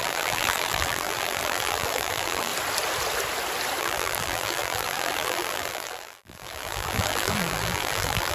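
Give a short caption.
A shallow mountain stream running over rocks: a steady rush of water. It comes in after a brief, louder opening stretch with several steady high tones.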